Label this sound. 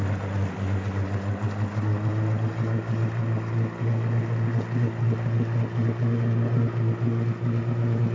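jet ski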